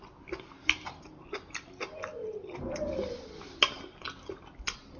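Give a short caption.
Close-up chewing of meat in afang soup eaten by hand, with many sharp, wet mouth clicks and smacks coming irregularly throughout.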